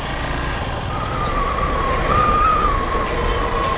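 Hero XPulse 200 motorcycle being ridden: a steady low rumble of engine and road noise. A single wavering high-pitched tone sounds over it from about a second in until near the end.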